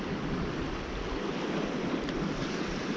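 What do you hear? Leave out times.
Sea swell surging and washing over rocks close below, with strong wind buffeting the microphone.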